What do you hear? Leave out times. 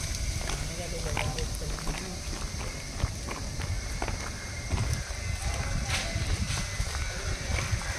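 Outdoor background with a steady low rumble, faint distant voices and scattered footsteps on concrete.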